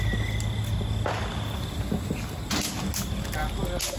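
A few sharp cracks at irregular intervals, the loudest about a second in and near three seconds, over a steady high-pitched whine.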